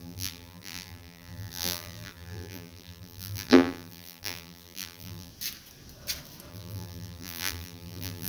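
Scattered light knocks and clatter of a long-handled plastic dustpan and a soft grass broom being picked up and handled, with one sharp knock about three and a half seconds in.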